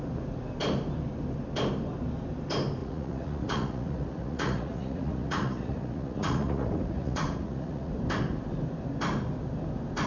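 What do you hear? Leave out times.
Steady low rumble of a vessel's engine.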